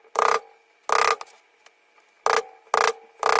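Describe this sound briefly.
A mallet striking a square steel leather stamp held on baseball-glove leather over a wooden board.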